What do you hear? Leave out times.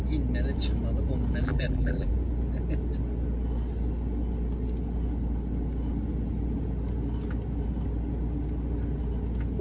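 Lorry engine and road rumble heard inside the cab on a cracked, patched road: a steady low drone with scattered short rattles and knocks.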